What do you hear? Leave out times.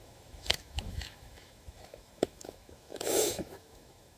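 Handling noises as bars of homemade soap are set down on a towel-covered table and a silicone soap mold is picked up.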